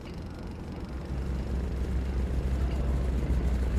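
Turboprop engines of an Aero Spacelines Super Guppy cargo plane droning low, growing louder from about a second in as the aircraft comes closer.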